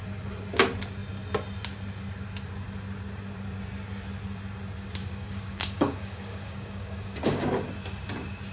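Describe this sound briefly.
Scattered light knocks and clicks in a kitchen, about eight over the stretch, above a steady low hum.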